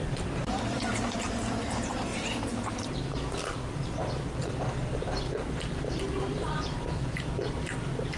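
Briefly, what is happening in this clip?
A person chewing toasted baguette pizza close to the microphone, with irregular sharp crunches and mouth clicks.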